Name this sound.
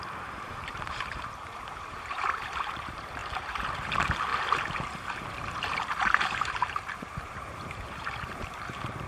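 water splashing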